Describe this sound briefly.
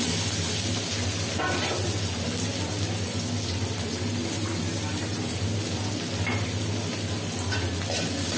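Whole cumin seeds sizzling in hot oil in a pan as a tempering.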